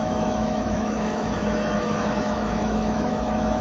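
Steady faint hum with an even hiss underneath: background room tone.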